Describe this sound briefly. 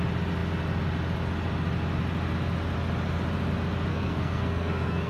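Caterpillar 330CL excavator's C-9 diesel engine running steadily as the boom and stick are worked hydraulically, its note shifting a little at several points as the load changes.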